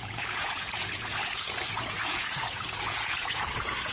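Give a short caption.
Shallow river water splashing and sloshing as hands rinse fish on a steel plate and work at bottle traps. It comes in bursts.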